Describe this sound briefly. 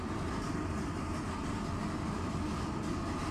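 Twin-turbo 632 cubic-inch big-block Chevy V8 idling steadily at about 1,000 rpm on the engine dyno after a pull: a loud, dense low rumble with a steady whine on top.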